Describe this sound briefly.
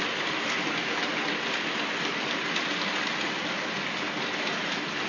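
OO gauge model goods train running past on the track: a steady rattling hiss of the wagons' wheels rolling over the rails.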